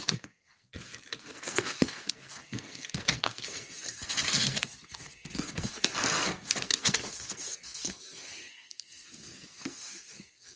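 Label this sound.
cardboard box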